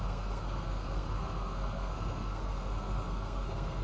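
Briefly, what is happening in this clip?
Kamaz truck's diesel engine running steadily at one constant speed, a low, even drone with no change in pitch or load.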